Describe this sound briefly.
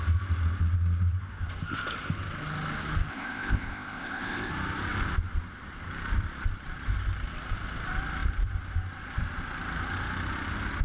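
Go-kart engine running hard.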